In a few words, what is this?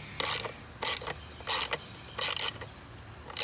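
ratchet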